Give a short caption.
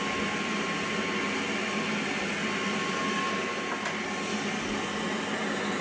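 A few faint clicks.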